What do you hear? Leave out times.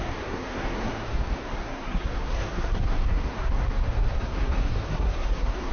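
Sea waves breaking and washing over a rock shore in a continuous surging rush that swells and eases, with a deep rumble of wind on the microphone underneath.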